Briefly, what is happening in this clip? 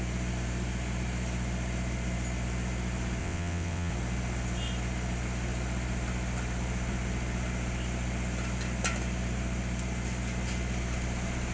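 An asphalt paver's diesel engine runs steadily with a low, even drone.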